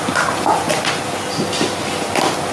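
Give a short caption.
Scattered sharp clicks and taps from handling.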